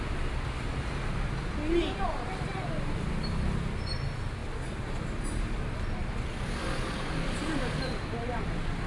walking In the Street, Traffic Sound, Motorcycle Sound, Clammy cloudy, Binaural recordings, Zoom H4n+ Soundman OKM II
Taipei City, Taiwan, 10 February 2014, 15:25